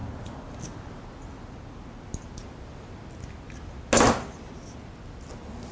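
Small handling sounds of wires and hand tools during wire splicing at a workbench: a few faint ticks and, about four seconds in, one short sharp noise, the loudest sound.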